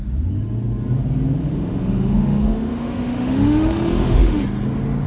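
V8 muscle-car engine accelerating hard from a stop, heard from inside the cabin. Its pitch climbs steadily for about four seconds and then drops sharply near the end.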